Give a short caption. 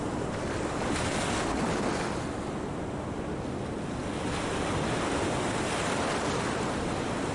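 Ocean waves washing in.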